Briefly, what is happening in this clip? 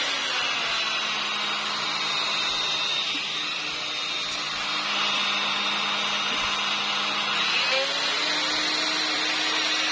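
Electrolux Ergorapido 2in1 Allergy cordless stick vacuum's motor running steadily and smoothly, with no knocking, after its fan section was cleaned.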